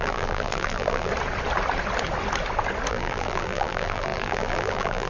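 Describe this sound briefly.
Steady running water like a small stream: an even rushing hiss dotted with many small trickles and splashes.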